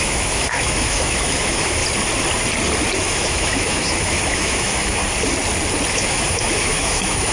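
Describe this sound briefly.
Steady, fairly faint sound of a wide river's current flowing past the bank.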